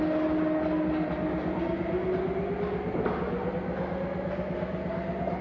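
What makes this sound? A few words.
machinery hum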